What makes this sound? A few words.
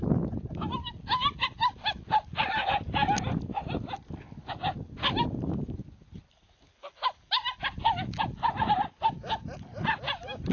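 dog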